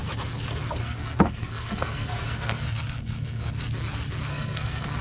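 Steady low hum of a boat's motor, with small scattered clicks from a baitcasting reel being cranked and one sharp knock about one and a half seconds in.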